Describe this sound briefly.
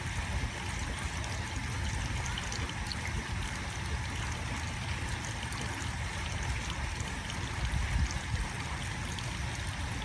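Water trickling steadily from the open end of a garden hose.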